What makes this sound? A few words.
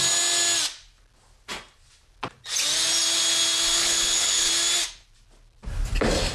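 drill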